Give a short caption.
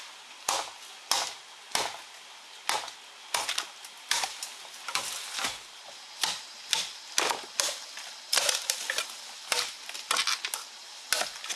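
A large knife chopping into green bamboo culms.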